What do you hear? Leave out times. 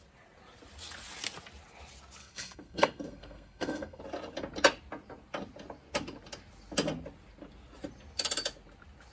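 Irregular clicking and scraping of a ratchet wrench tightening bolts inside a car door.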